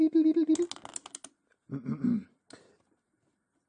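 A drawn-out, wavering hesitation sound from a man's voice, then a quick run of sharp clicks about a second in as the plastic and magnetic parts of a Mega Construx Magnext building-toy model are handled, followed by a brief mumble.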